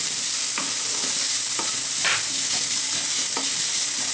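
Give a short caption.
Sliced onions and garlic sizzling steadily in hot oil in a kadai.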